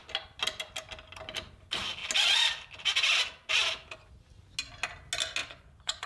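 Cordless driver run in short bursts, about five, tightening the bolts that mount a hydraulic diverter valve on a tractor loader, with small sharp clicks between the bursts.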